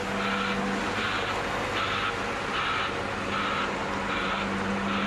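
Liebherr 922 rail wheeled excavator's diesel engine running as the machine drives, with a warning alarm beeping in a steady rhythm, about five beeps every four seconds.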